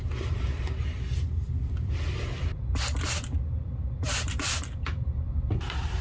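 Microfiber cloth rubbing over a leather handbag in a few short wiping strokes, the two loudest about two and a half and four seconds in, with a single light knock near the end.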